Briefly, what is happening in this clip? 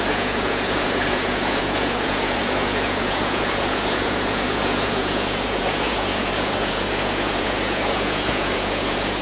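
Aquarium filtration running: a steady, even rush of moving water with a faint pump hum beneath it, unchanging throughout.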